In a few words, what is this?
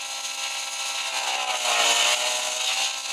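car engine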